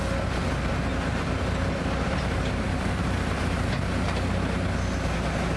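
Caterpillar 325C excavator's diesel engine running steadily, a low drone with the noise of the machine working its bucket in a trench.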